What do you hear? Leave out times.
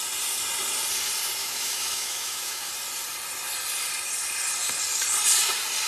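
Oxy-fuel cutting torch hissing steadily as it cuts through the steel frame of a soil screener.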